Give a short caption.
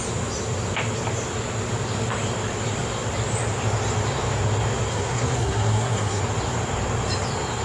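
Steady, high-pitched trilling of insects throughout, with a few faint, short, high chirps.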